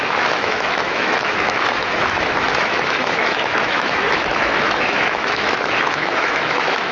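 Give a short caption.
Theatre audience applauding, a dense, steady wash of many hands clapping at once.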